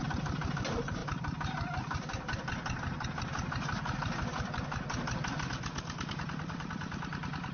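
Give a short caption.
Small tractor's single-cylinder diesel engine running steadily under load while ploughing, with a fast, even chugging beat.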